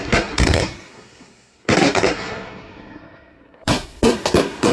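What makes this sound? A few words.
firework cake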